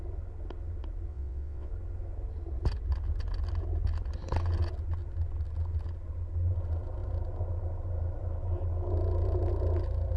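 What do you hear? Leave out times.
Jet ski engine running steadily under a heavy low rumble.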